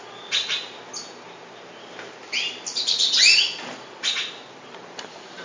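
Caged pintassilgo finches calling: a few short, high chirps, then a quick run of sweeping twittering notes about two and a half seconds in, the loudest part. A few light clicks come near the end.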